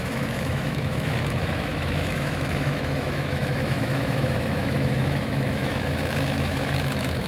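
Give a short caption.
Monster truck engine running steadily at an even, low pitch, with no revving.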